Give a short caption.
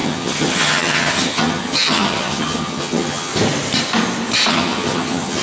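PM 190H2L vertical honey sachet packing machine running, with sharp clacks and short air hisses from its pneumatic piston filler and sealing jaws repeating in a steady cycle of about 46 bags a minute.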